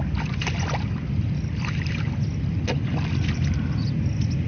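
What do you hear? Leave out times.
Footsteps splashing and sloshing through shallow muddy water, irregular splashes over a steady low rumble.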